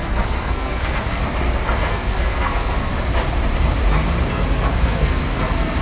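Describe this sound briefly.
LNER K4 steam locomotive hauling a goods train past.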